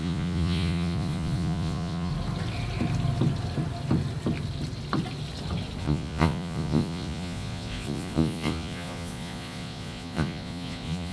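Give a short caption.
Battered meat pieces deep-frying in a wok of hot oil, a steady sizzle. Now and then there is a sharp metallic knock as the ladle stirring the pieces strikes the wok.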